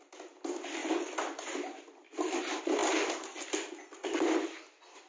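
A blade slitting the tape on a cardboard box and the flaps being pulled open, heard as bursts of scraping and rustling, with one sharp knock near the end.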